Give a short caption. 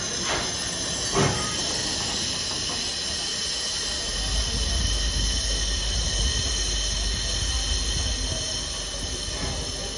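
Steady, high-pitched hiss of steam escaping from a standing GWR Grange-class 4-6-0, 6880 'Betton Grange'.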